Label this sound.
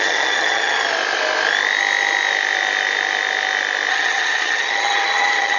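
drill spindle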